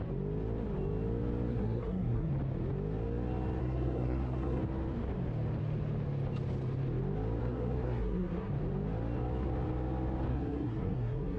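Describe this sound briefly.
Polaris RZR side-by-side's engine under hard throttle.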